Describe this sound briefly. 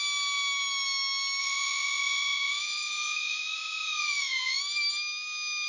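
Router mounted under a router table running with a high-pitched whine.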